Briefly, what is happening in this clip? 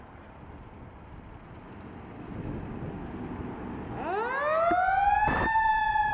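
Fire engine running as it pulls out, its rumble growing louder.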